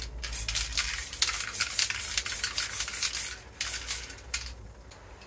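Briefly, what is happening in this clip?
Aerosol spray-paint can hissing in many short bursts, over a low rumble.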